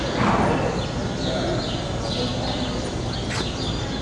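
Horses walking on the dirt footing of an indoor show arena, their hoofbeats under steady hall noise, with a sharp click about three and a half seconds in.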